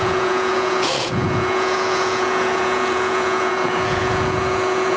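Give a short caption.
Makita HP001G 40 V cordless hammer drill running under load, boring with a 7/8-inch bit.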